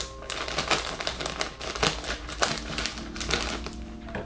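Scissors cutting open a plastic bag, and the bag crinkling as it is handled, in short irregular crackles.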